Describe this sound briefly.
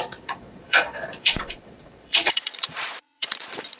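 Hex-bit screwdriver tightening the bolts of a metal router mount: scattered clicks and taps.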